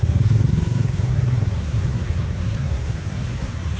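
Steady low motor-like rumble with an even hiss above it, and a brief metallic clink near the end.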